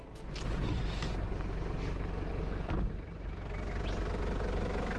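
Four-wheel drive's engine idling steadily while its door is opened and the driver climbs out, with one sharp, loud thud about three seconds in.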